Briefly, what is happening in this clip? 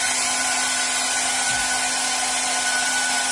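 Handheld hair dryer running steadily, blowing air onto hair, its motor giving a steady whine under the rush of air.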